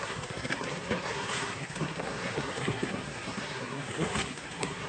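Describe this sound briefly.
Wind buffeting the microphone over choppy sea, with water slapping the hull of a small wooden boat as it is paddled, and scattered short splashes and knocks.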